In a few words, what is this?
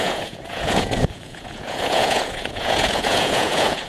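skis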